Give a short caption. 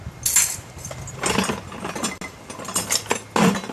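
Metal trapping gear jangling and clinking as it is handled in a plastic bucket, in about six separate short bursts.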